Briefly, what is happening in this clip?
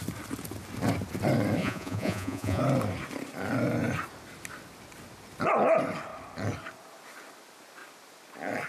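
Sighthounds growling during rough play, in rumbling stretches.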